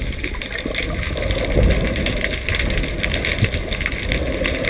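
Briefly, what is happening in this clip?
Underwater ambience picked up by a submerged camera: a steady rumble of water moving around the camera, with fine crackling throughout.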